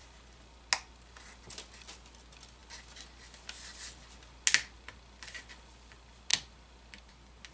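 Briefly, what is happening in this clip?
Scattered small clicks and taps of hands handling model airplane parts and tools on a workbench.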